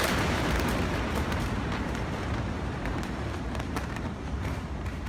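Heavy rumbling roar of a massive explosion just after its blast wave has hit, loudest at first and slowly easing. Many sharp crackles and pops run through it.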